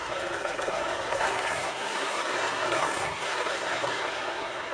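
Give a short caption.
A modified Nuffield 690 tractor's six-cylinder BMC engine running loudly.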